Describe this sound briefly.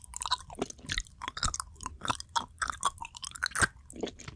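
Close-miked mouth sounds of chewing soft, fudgy planet chocolate rolled around in the mouth: many irregular sharp, wet clicks of lips and tongue.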